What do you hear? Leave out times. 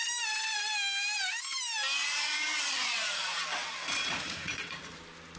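4.5-inch angle grinder with a masonry blade whining as it cuts into a U-shaped track, its pitch wavering under load.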